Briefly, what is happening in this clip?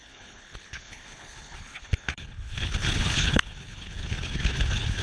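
Water rushing along the hull of a heeled sailboat driving hard in a strong breeze, mixed with wind on the microphone.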